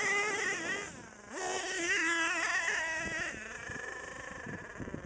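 HPI Savage XL nitro monster truck's K5.9 big-block engine revving, its pitch rising and falling, with a short lull about a second in; over the last two seconds it runs quieter and steadier.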